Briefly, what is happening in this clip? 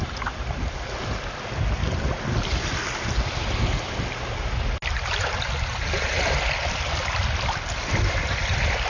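Small waves lapping and washing onto a shallow sandy bay shore, with wind rumbling on the microphone.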